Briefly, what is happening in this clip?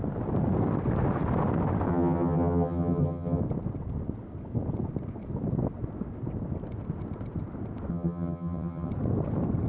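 An electric Tesla Model 3 Performance driving on a snow-packed track: tyre and snow noise with wind buffeting the roof-mounted microphone, full of irregular knocks and clicks.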